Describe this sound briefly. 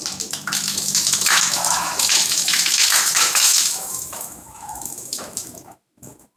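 Faygo soda fizzing and splashing out of a plastic bottle.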